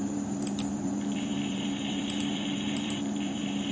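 A few light clicks of a computer mouse button, some in quick pairs, over a steady low hum.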